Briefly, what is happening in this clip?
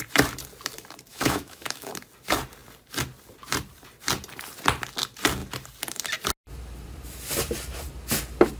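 Hands squeezing, stretching and pressing slime: a dense run of irregular soft crackles, clicks and squelchy pops.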